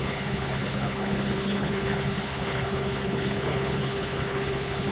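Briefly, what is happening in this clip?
Kubota M6040 tractor's four-cylinder diesel engine running steadily with an even, unchanging note as it pulls a loaded trailer through deep paddy mud.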